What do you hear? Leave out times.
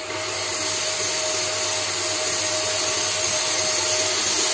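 Sandblast gun in a blasting cabinet hissing steadily as abrasive media strips the wooden saw handle, over a steady hum.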